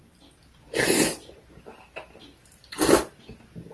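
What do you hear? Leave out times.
A person slurping Korean ramyeon noodles.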